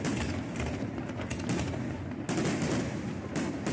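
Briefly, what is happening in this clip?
Loud aerial fireworks display: a dense, unbroken barrage of shell bursts and crackling.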